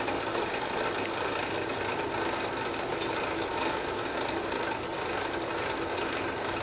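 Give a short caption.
Small film projector running, its motor and film-advance mechanism making a steady mechanical whirr.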